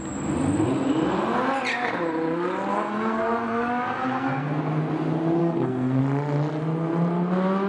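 Lamborghini Huracán's V10 accelerating hard. Its pitch climbs steadily through the gears, with upshifts about one and a half and five and a half seconds in and a sharp crack at the first shift. It cuts off suddenly near the end.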